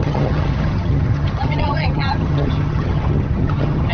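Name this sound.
wind noise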